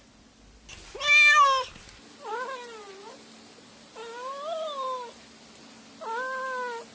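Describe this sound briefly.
Domestic cat meows, six in all, with short gaps between them.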